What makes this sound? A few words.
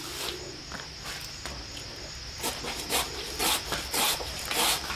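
scraping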